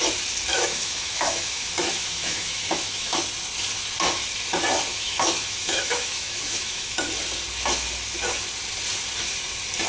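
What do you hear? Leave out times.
Chopped onion and tomato frying in a metal kadai with a steady light sizzle.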